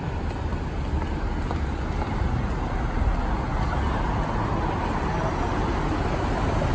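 Steady city street traffic noise, cars running on the road below, with a low rumble.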